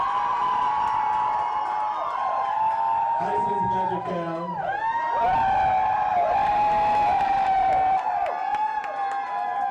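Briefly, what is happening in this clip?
A crowd cheering and screaming, with many high-pitched whoops and shrieks held for long stretches.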